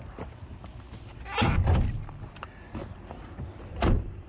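Two thuds from a 1989 BMW 318i's body as the bonnet release is pulled and the car door is shut: a clunk about one and a half seconds in, then a sharper, louder thunk about four seconds in.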